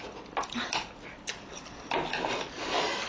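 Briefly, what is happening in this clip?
Chopsticks clicking and scraping against ceramic plates and bowls as momos are picked up and dipped.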